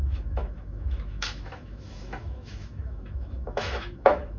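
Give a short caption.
Scattered clicks, taps and knocks of metal hinges, screws and a drill being handled and set against a plywood panel, in two busier spells.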